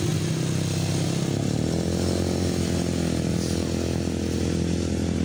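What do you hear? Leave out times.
ATV (quad bike) engines running, their pitch rising and falling as the riders throttle up and ease off.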